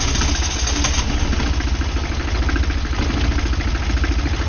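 Sailboat's inboard diesel engine, just restarted after its fuel was bled, running steadily with an even rhythmic beat. A higher whine over it stops about a second in.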